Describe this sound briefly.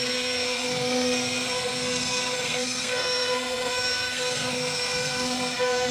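CNC wood router spindle running with a steady high-pitched whine as its bit carves a relief into a wooden panel, over an even hiss of cutting.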